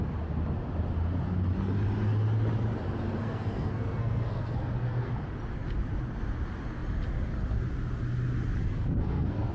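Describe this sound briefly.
Road traffic passing along the highway: a steady tyre-and-road hiss.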